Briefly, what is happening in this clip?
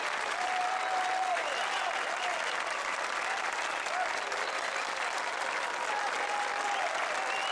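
Audience applauding and cheering, with scattered whoops and whistles over steady clapping.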